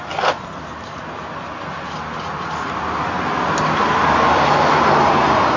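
A motor vehicle passing by, its noise swelling over a few seconds and fading near the end. A brief sharp squeak comes about half a second in.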